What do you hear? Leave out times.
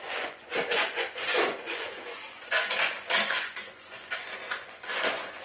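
A cardboard box being opened by hand and a stove fan in its cardboard insert slid out: irregular rustling and scraping of cardboard.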